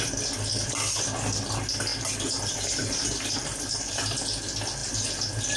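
A metal utensil stirring thick butternut squash and lentil soup in a stainless steel saucepan: soft sloshing of liquid, with a sharp clink of metal on the pan about half a second in and a few fainter taps later.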